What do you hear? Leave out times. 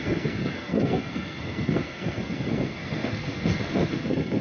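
Passenger train coaches running along the track, heard through an open window: a steady rumble of the wheels on the rails with frequent irregular knocks and clatter.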